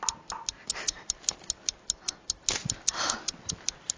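Fast, even ticking of a clock-style timer, about six ticks a second, counting down the time in a timed game, with a few faint knocks alongside.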